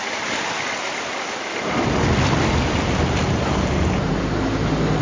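Wind on the microphone and water noise, filmed from the harbour water. About two seconds in, a low rumble comes in, most likely a boat's engine.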